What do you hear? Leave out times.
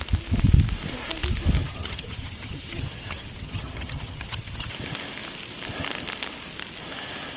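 Wind buffeting the camera microphone in a snowstorm, mixed with the crunch of footsteps wading through deep snow.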